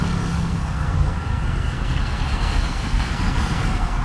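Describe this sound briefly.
Road traffic: vehicle engines running and passing.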